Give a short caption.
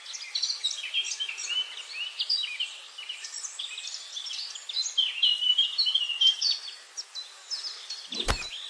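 A chorus of many small birds chirping and twittering, dense overlapping short high calls.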